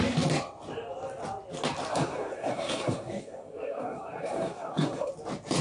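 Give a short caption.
Hands working at a taped cardboard box, scraping and picking at the packing tape, with a few sharp knocks against the cardboard.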